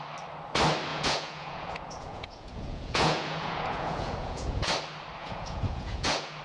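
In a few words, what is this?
pistol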